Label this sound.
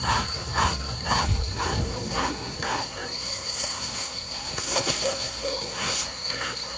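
insects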